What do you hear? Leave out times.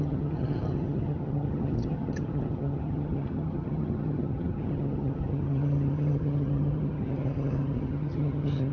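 Steady road and engine noise of a car cruising at highway speed, heard from inside the cabin.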